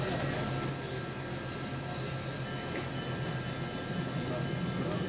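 Freight train of hopper wagons rolling slowly through a station, a steady rumble with several steady whining tones held throughout, and a few light clicks.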